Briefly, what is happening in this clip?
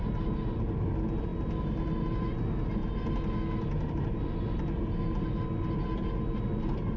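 Caterpillar crawler dozer's diesel engine running steadily as the machine works, heard from inside the cab.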